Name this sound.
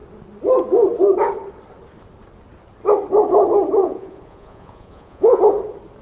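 dog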